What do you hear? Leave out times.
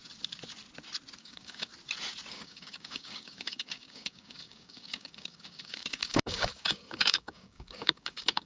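Gloved hands handling and fitting metal turbocharger parts, a bracket and the vacuum actuator on the turbo housing, over a cloth: irregular clicks, small metal knocks and rustling.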